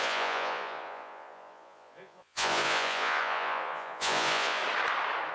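Three shots from a 6.5 Grendel AR-15 rifle, one right at the start and two more about a second and a half apart from about two and a half seconds in. Each crack is followed by a long echo that dies away over about two seconds.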